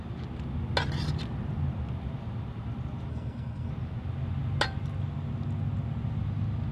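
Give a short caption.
Metal utensil scraping and clinking against a steel pan as fajita meat is scooped out onto a tortilla.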